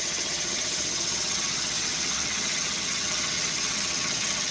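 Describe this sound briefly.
16 HP Briggs & Stratton single-cylinder, cast-iron-bore engine running at a steady speed, driving a 4 kW, 1800 rpm generator.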